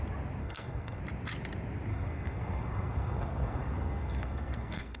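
Sharp clicks from a CO2 airsoft pistol being worked and fired: two about a second in, a third soon after, and a louder crack near the end. The gun is running badly, which the owner puts down to the cold.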